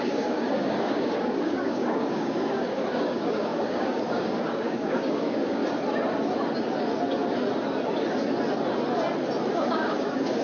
대한민국 서울특별시 서초구 서초동 산130-9 - Seoul Arts Center, Outdoor Cafe
Seoul Arts Center, Outdoor Cafe
예술의전당, 야외 까페